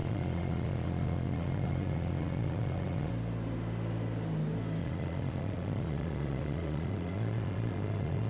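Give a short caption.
Compact farm loader's engine running steadily as the loader pushes manure with its scraper blade.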